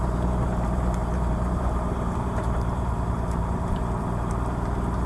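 A fishing boat's engine running steadily at an even speed, giving a constant low hum.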